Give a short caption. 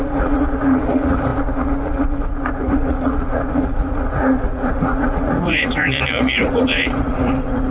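Electric hub motor of an Eahora Juliet e-bike whining while riding, its pitch following road speed.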